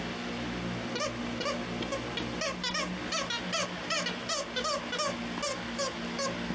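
Squeaker inside a plush donut dog toy squeaking over and over as a Jack Russell terrier chews it. The squeaks start about half a second in, come quickly at about three a second, and each is short and high.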